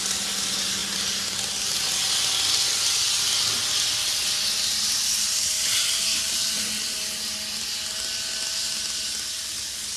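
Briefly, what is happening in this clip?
N-gauge KATO E217-series model electric train running on model track: a hiss of the wheels on the rails with a faint motor whine, swelling as the train passes close and fading as it moves away.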